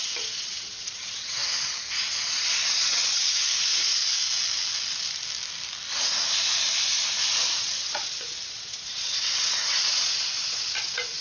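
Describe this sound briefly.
Takoyaki batter sizzling as it is ladled into the hot, oiled cups of a Nichinen takoyaki plate. The sizzle swells with each pour and dies down between pours. A few light metal clinks come from the ladle against the plate.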